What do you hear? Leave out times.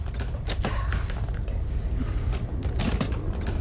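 A few sharp, irregular clicks and knocks, some in quick pairs, over a steady low hum.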